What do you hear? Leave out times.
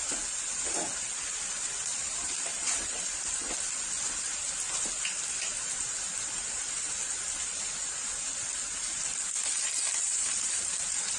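Chicken, mushrooms, carrot and onion frying in a stone-coated pan: a steady sizzle with scattered small pops.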